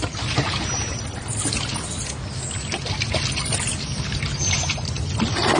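Water splashing and sloshing as a person ducks under and moves about in a muddy pond, with a louder splash near the end.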